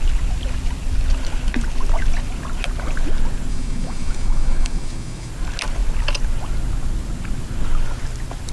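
Kayak moving on the water: a steady low rumble of water and hull noise. Two sharp knocks come about three and six seconds in.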